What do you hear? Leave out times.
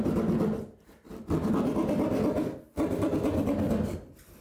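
A hand drywall jab saw cutting through a gypsum drywall ceiling in quick back-and-forth strokes.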